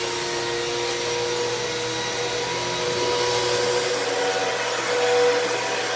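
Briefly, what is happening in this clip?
Upright vacuum cleaner switched on.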